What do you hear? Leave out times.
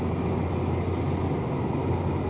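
1974 Marmon truck's diesel engine pulling a load, a steady low drone that grows slowly louder.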